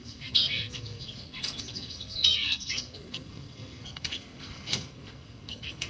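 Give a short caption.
Caged zebra finches calling in short bursts of quick high chirps, with the flutter of wings and small clicks as the birds hop and fly between perches.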